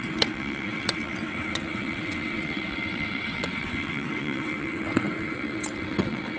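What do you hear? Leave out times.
A steady motor hum holding one constant pitch, with about ten sharp clicks and knocks scattered through it.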